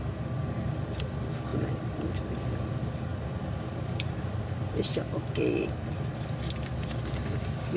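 A steady low hum runs throughout, with scattered light clicks and a short murmur of voice about four and a half to five and a half seconds in.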